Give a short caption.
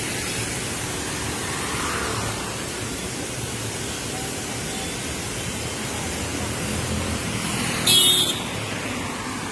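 Road traffic: a steady rumble of cars and motorcycles, swelling and fading as single vehicles pass.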